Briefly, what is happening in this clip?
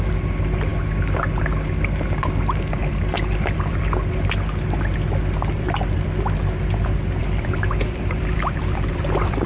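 Koi slurping and splashing at the water surface as they take floating pellets.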